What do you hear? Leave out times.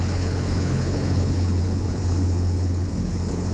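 Rescue vessel's engines droning steadily at high speed, under the rush of spray and wind across the deck.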